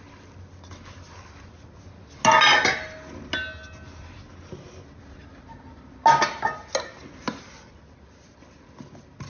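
Thick cookie dough being stirred with a silicone spatula in a stainless steel mixing bowl: two loud clanks of the bowl, each ringing briefly, about two and a half and six and a half seconds in, then a few softer knocks.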